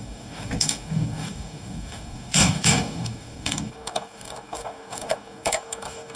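Clicks and ticks of a torque wrench tightening bracket bolts on a ZF6HP26 transmission valve body to 85 inch-pounds, with two loud, sharp clicks close together about two and a half seconds in and softer ticks after.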